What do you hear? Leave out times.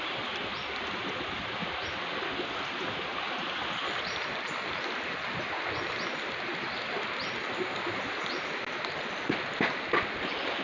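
Steady outdoor background hiss with faint, short, high chirps.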